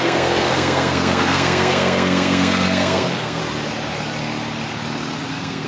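A motor engine passing by: a steady engine hum that grows louder to a peak about two seconds in, then fades away.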